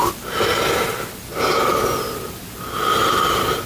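A man's faint, heavy breathing through the mouth, four breaths about a second apart, as he copes with the burn of a Carolina Reaper pepper he has just eaten.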